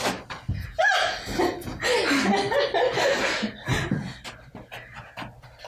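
Women panting hard with exertion while grappling, in heavy breathy bursts mixed with short strained voice sounds, busiest from about a second in to halfway through.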